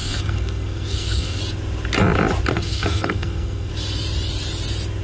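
Aerosol can of brake cleaner spraying in short hissing bursts, about four of them, each around a second long, into a tire's bead seat on the rim to flush out dirt.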